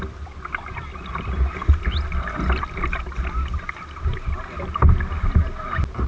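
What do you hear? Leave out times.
Water splashing and sloshing around a canoe, with sharp knocks against the hull and low wind buffeting on the microphone.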